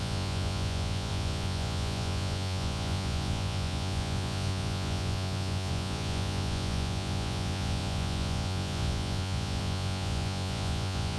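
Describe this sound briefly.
Single-engine Cessna's engine and propeller running steadily in level flight, heard inside the cabin, with a steady rush of air noise over it.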